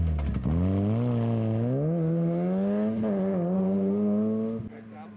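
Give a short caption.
Peugeot 106 rally car's four-cylinder engine revving hard on a stage, its pitch dropping and climbing again and again as the driver lifts, brakes and changes gear.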